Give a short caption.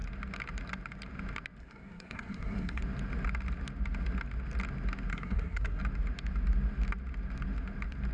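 Triumph Tiger 955i motorcycle's three-cylinder engine running steadily on the move, under a rush of riding noise and a constant crackle of gravel under the tyres.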